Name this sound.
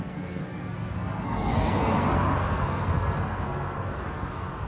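wheel loader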